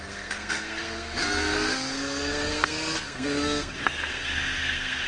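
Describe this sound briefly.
Dirt bike engine running under way, with wind buffeting the helmet-mounted microphone.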